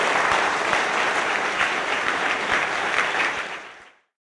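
Audience applauding, dense clapping that fades out quickly about three and a half seconds in, after which there is dead silence.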